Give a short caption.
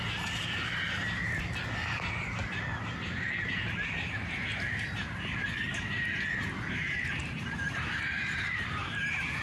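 A dense chorus of many birds calling at once from a crowded nesting colony, short overlapping calls without pause.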